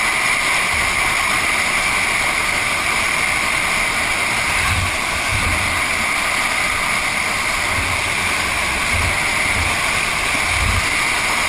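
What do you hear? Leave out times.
Rushing whitewater of a high, fast river rapid, a steady hiss of churning water with no let-up, and a few dull low thumps scattered through it.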